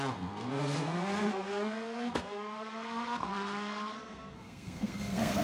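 A rally car's engine pulls away hard, its note climbing as it accelerates, with a sharp crack about two seconds in. The sound then fades. About four and a half seconds in, a Skoda Fabia R5 rally car arrives loudly at a hairpin.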